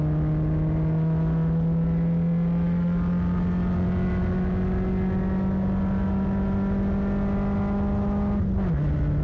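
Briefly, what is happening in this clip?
Touring race car engine heard from inside the cabin, accelerating flat out from a race start.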